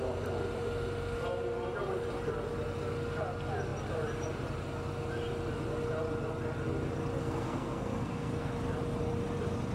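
An engine running steadily in the paddock: a constant low rumble with a held hum that does not change pitch, under indistinct background voices.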